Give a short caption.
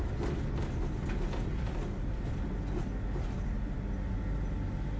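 Bus engine running steadily with a low drone.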